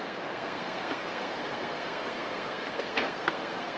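Steady rushing of a river running high close by, an even noise without pauses. Two light knocks come near the end.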